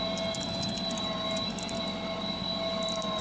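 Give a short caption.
Massey Ferguson 6028 Maxpro 4WD mini tractor's diesel engine running steadily under load, pulling a two-mouldboard reversible plough, with a steady high whine over the engine's hum.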